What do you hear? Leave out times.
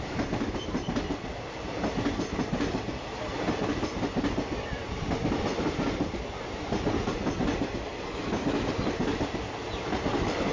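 Passenger train coaches rolling past, their wheels clattering rhythmically over the rail joints.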